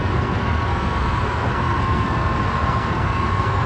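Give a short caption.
Racing kart engine heard onboard at speed, its tone climbing and falling as the kart accelerates along the straights and lifts for corners, with heavy rumble from vibration and wind. The engine holds its highest pitch through a long stretch.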